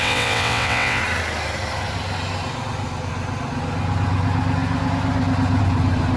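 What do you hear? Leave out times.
2003 Ford F-150 Harley-Davidson Edition's V8 engine running.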